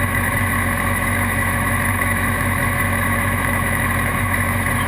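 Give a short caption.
Motorcycle engine idling steadily, loud and close to the microphone.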